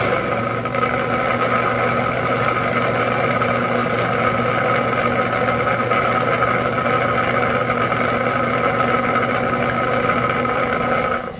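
Xiaomi Robot Vacuum X10+ Omni Station running its cleaning cycle for dust and mop pads: a steady motor hum with a whine over a rush of air. It cuts off suddenly near the end.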